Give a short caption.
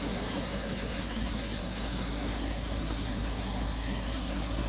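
15-kilowatt generator's engine running on biogas, a loud, steady, even note at constant speed.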